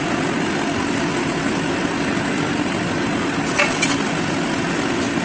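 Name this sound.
spatula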